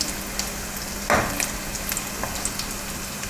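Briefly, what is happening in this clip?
Breaded chicken-and-cheese croquette balls shallow-frying in hot oil: a steady sizzle with fine crackles.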